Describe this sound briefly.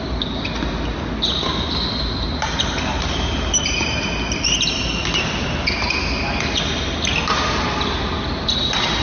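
Badminton doubles rally on an indoor court.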